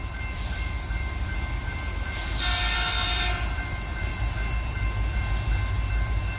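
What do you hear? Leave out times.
Metrolink diesel locomotive sounding its horn for a grade crossing as it approaches: a long blast, a short one.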